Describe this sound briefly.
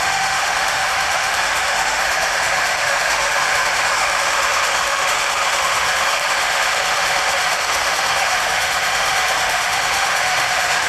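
Suzuki Gixxer SF 250's single-cylinder 250 cc engine idling steadily.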